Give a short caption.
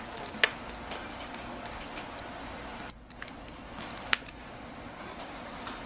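Scattered small metallic clicks and ticks of a precision screwdriver and tiny parts being worked inside an iPhone.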